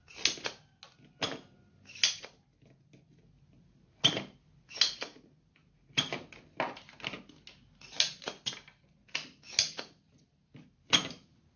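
Cheap spring-loaded desoldering pump (solder sucker) clacking again and again as its plunger is cocked and fired, sucking melted solder off the pins of a CRT tube-socket board: a dozen or more sharp clacks at uneven intervals.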